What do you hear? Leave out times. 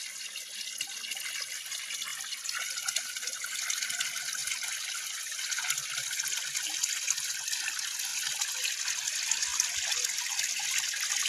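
Water running from a village fountain's spout into a stone trough: a steady splashing trickle that grows gradually louder.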